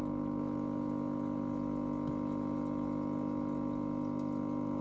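Small aquarium pump running with a steady electric hum over the faint trickle of circulating water.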